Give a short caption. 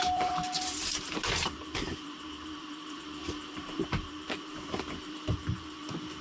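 Cockpit switches and controls clicking.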